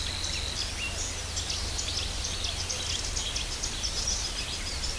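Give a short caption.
Small birds singing faintly, many short high chirps over a steady hiss and a thin, steady high whine.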